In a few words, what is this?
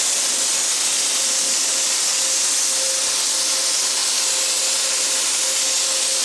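spray gun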